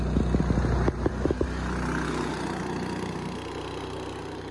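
Long-tail mud motor on a small aluminium jon boat running at speed as the boat passes close by, with the hiss of spray and wind. The motor sound falls away a little after about three and a half seconds.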